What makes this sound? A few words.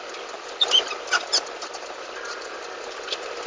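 baby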